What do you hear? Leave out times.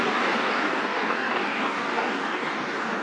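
Audience applauding.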